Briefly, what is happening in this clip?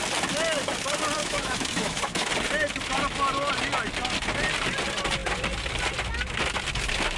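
Hail and heavy rain pelting the car's roof and windshield, heard from inside the car: a loud, dense, unbroken clatter of many small hits.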